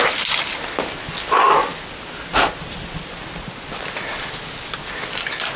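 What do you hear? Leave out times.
Metal climbing gear clinking: carabiners and quickdraws on a harness rattling in light, scattered jingles as a lead climber moves and clips the rope.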